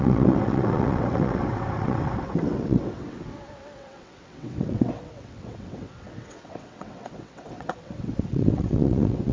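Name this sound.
motorcycle engine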